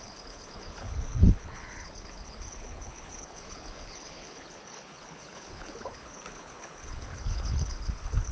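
Insects chirping in a steady, pulsing high trill over the rush of flowing floodwater. A single dull thump comes about a second in, and rough low rumbling builds near the end.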